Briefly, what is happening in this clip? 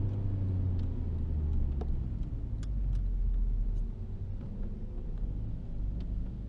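Honda Civic Type R FN2's K20 four-cylinder engine heard from inside the cabin.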